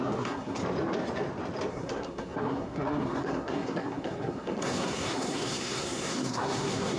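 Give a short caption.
Excavator tearing out railway track: steel rails and track parts scraping and clattering in three long spells, full of sharp clanks.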